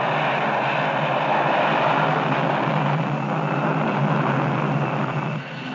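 Jet aircraft engines running on a carrier flight deck: a loud, steady roar, dipping briefly about five seconds in and swelling again, with a falling whine starting at the very end.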